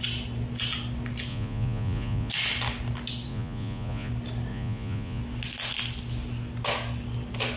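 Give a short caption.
Shells of boiled blue swimming crabs cracking and snapping as they are broken apart by hand. There are several sharp cracks.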